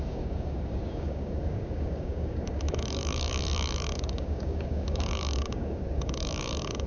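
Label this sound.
fishing reel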